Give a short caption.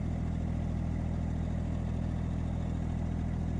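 Massey Ferguson GC1723E compact tractor's three-cylinder diesel engine running steadily at idle.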